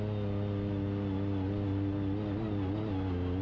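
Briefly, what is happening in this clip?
Yamaha YXZ1000R side-by-side's three-cylinder engine running at moderate revs.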